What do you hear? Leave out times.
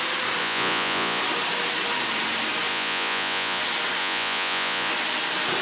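Electric vegetable slicing machine running: a steady whirring hiss with a faint constant motor hum.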